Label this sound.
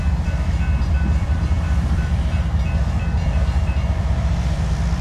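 freight train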